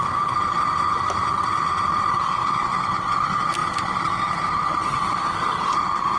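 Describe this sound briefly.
Propane burner running steadily under a saucepan, with a few faint taps of a wooden spoon against the pan as the mixture is stirred.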